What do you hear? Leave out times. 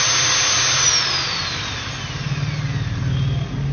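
KPT 13 mm electric drill running at full speed with a steady high whine.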